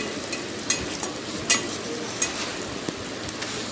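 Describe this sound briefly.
Chopped green chillies sizzling as they fry in hot oil in a steel pan, with a few clinks and scrapes of a steel spoon stirring them.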